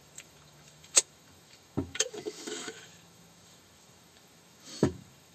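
Food jars and containers handled on a small tabletop: a sharp click, then a short run of knocks and rattles, and near the end a single knock, the loudest of them.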